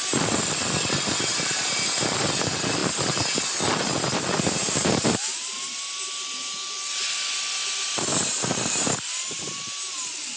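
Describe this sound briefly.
Electric angle grinder grinding rusty sheet steel.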